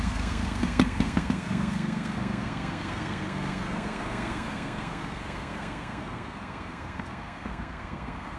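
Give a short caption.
Traffic on a busy multi-lane city avenue: a steady roar of passing cars with low engine hum.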